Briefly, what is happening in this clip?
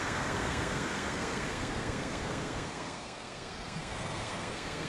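Ocean surf breaking and washing up on a beach: a continuous rush of waves that swells and eases.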